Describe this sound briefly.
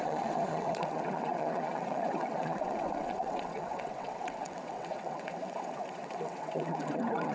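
Scuba regulator exhaust bubbles gurgling and rushing, heard through an underwater camera's microphone.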